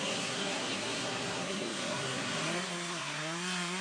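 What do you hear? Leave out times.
Gas chainsaw cutting through the limbs of a fallen tree, its engine revving hard and repeatedly dropping and climbing in pitch as the chain bites into the wood.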